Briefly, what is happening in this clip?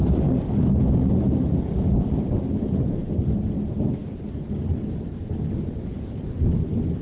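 Steady rain falling.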